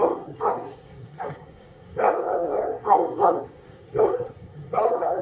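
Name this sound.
dog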